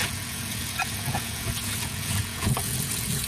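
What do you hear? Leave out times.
Tap water running steadily into a sink as ceramic cat bowls are rinsed and handled under it, with a few sharp clinks of ceramic against the sink.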